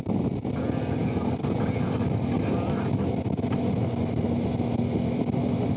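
Camera motorcycle's engine running steadily at low speed behind the riders, under heavy wind noise on the microphone.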